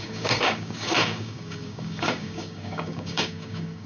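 Light clicks and knocks of jigsaw puzzle pieces being handled and tapped against the puzzle board, about six spread over a few seconds, with a faint steady hum underneath.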